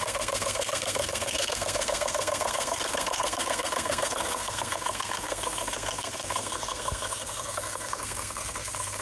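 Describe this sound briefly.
Schoenner "Lipsia" model steam engine running fast: a rapid, even chuffing and clatter from its cylinder and flywheel mechanism, with steam hissing.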